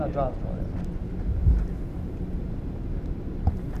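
Indoor hall ambience with a steady low hum. A brief voice is heard at the very start, and a soft low thud about halfway through.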